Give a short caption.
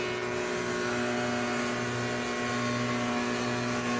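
A Powermatic shaper's 5 hp motor running with a steady hum.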